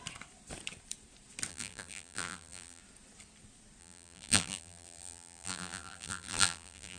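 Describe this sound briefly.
Small plastic toys being handled and set down: scattered light clacks and scrapes.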